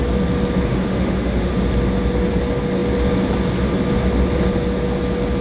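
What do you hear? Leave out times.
Cabin noise of an Embraer E170 airliner taxiing after landing: its turbofan engines running at idle, a steady hum with a low rumble and an even whine.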